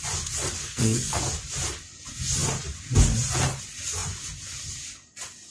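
Steady hiss with soft knocks and rustles of a phone being handled, and a louder low thump about three seconds in. Everything cuts off abruptly at the end.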